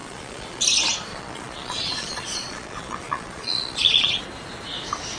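Parakeet chick chirping: four short bouts of scratchy high calls, the loudest about half a second in and about three and a half seconds in.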